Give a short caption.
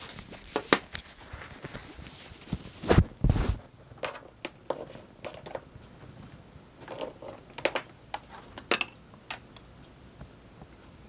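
Handling noise of a tablet being held and moved: irregular taps, clicks and rubbing against its case.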